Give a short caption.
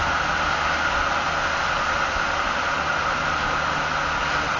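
Steady road noise of vehicles driving at speed: tyres rolling on asphalt with a low hum underneath, starting suddenly and holding level.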